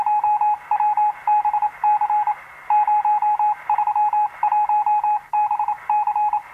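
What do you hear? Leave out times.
Morse code: a single high beep keyed on and off in quick short and longer pulses, over a steady hiss of radio static.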